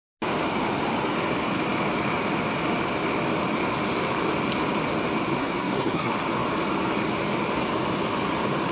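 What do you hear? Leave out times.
Canister gas stove burner running at full flame under an aluminium pot of water, a loud steady rushing hiss that starts abruptly.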